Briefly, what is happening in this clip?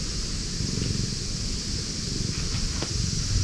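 Domestic cat purring steadily, a low, fast rumble, while it is stroked by hand: the sign of a contented cat enjoying being petted.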